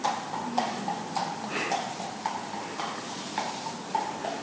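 Horse's hoofbeats at a working trot on a sand arena surface, a faint, regular beat about twice a second.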